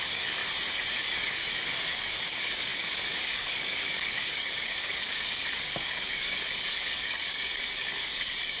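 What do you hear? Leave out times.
A whole pomfret deep-frying in hot oil in a wok: loud, steady sizzling.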